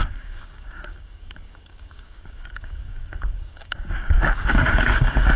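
Handling noise from a hand-held action camera: knocks and rubbing against clothing, with wind buffeting the microphone. It is quieter in the middle, then from about four seconds in there is a dense run of low thumps and rustling.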